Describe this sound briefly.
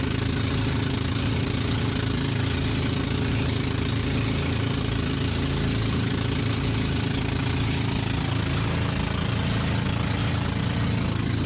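The engine of a small passenger boat running steadily at speed with a fast, even pulse, over the constant rush of water and spray along the hull in rough sea.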